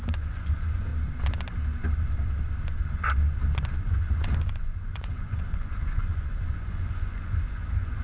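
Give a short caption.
Jeep Wrangler TJ driving slowly along a rough dirt trail: a steady low rumble of engine and drivetrain, with scattered clicks and knocks from the body and suspension over the ruts.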